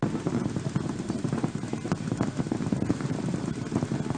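Several paintball markers firing fast, overlapping streams of shots at the start of a point, a dense continuous rattle.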